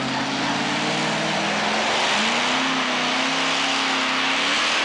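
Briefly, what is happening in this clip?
Supercharged engine of a two-wheel-drive pulling truck running hooked to the sled.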